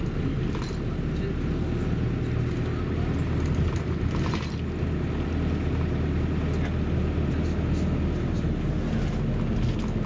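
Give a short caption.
Car driving slowly, heard from inside the cabin: a steady low rumble of engine and road noise, with a few light clicks or rattles.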